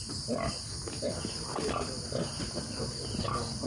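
Pigs grunting: a sow and her piglets give short, repeated grunts, about two a second. A steady high insect hum runs behind them.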